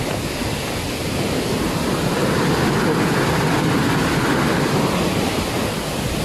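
Steady roar of a waterfall's rushing water, swelling a little in the middle.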